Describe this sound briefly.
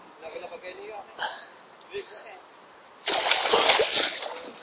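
A hooked giant snakehead (toman) thrashing and splashing in shallow water at the stony river edge. The splashing comes in bursts.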